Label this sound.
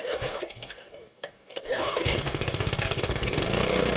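generator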